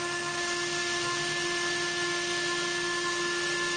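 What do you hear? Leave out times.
Viccam stone CNC router's spindle engraving a wet marble slab, its bit grinding into the stone: a steady whine at several fixed pitches over an even hiss.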